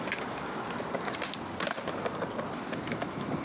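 Skateboard rolling over paving slabs, its wheels making a steady rolling noise, with several sharp clacks of the board. The loudest clack comes about one and a half seconds in.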